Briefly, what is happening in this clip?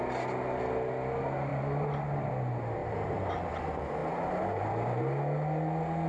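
UAZ-469 off-roader's engine revving under load as it wades through a muddy pond.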